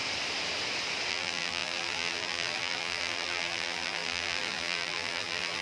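Jaldhaka River rapids rushing over a boulder-strewn bed: a steady, even rush of white water.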